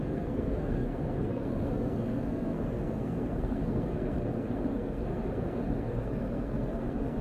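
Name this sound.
car interior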